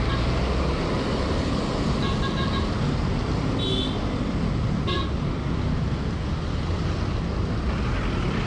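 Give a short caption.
City street traffic heard from a moving bicycle.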